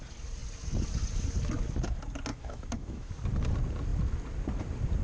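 Wind buffeting the microphone aboard a bass fishing boat on open water, with a few light knocks.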